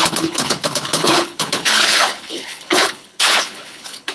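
Metal hand tools scraping and clinking as they work wet concrete: quick sharp scrapes and taps, busiest in the first two seconds, then more spaced out.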